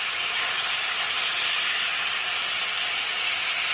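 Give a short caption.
Hot oil sizzling and crackling steadily in a frying pan as kupaty sausages fry.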